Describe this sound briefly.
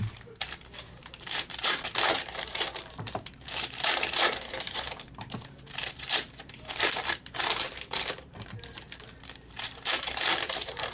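Foil trading-card pack wrappers from a 2022 Optic football hobby box crinkling and tearing in repeated short bursts of rustling as the packs are ripped open and handled.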